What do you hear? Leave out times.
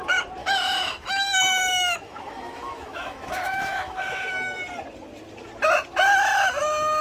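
A flock of native roosters crowing again and again, five or six drawn-out crows from several birds, some overlapping, over a steady background of clucking hens and roosters.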